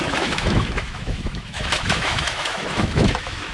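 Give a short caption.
Wind buffeting the microphone, over water sloshing and splashing against the boat's side as a hooked kingfish is netted at the surface.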